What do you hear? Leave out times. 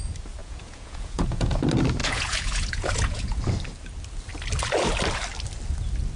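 A largemouth bass being landed beside a kayak: a steady low rumble, a few light clicks.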